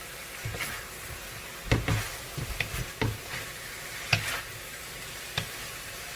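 Stir-fry of asparagus, mushrooms and shrimp being tossed with a wooden spatula in a metal wok: a low steady sizzle, with the spatula knocking against the pan several times.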